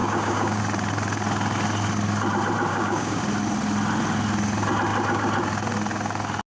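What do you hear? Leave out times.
Military helicopters flying overhead with a steady rotor and turbine noise.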